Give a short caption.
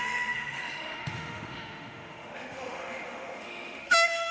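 Volleyball rally echoing in a sports hall: ball strikes and players' shouts.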